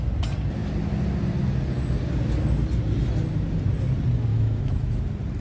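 Street traffic with a vehicle engine running close by: a steady low rumble.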